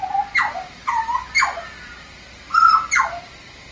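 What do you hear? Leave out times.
Australian butcherbird singing a phrase of about seven clear, fluting notes, several of them sliding steeply down in pitch, with a pause between groups.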